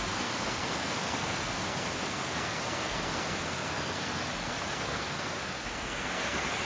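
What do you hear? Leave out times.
Creek cascading over rocks in white-water rapids, a steady rushing of water.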